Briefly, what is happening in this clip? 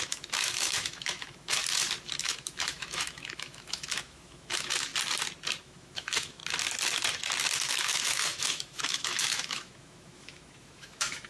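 Clear plastic bag crinkling and rustling in quick, irregular bursts as flour is shaken and squeezed out of it into a saucepan.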